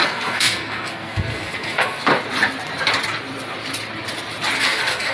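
Irregular light clicks and taps from handling a curtain on an overhead curtain rod, with a louder knock right at the end.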